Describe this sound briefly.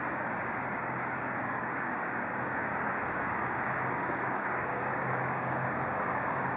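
Steady hum of city road traffic.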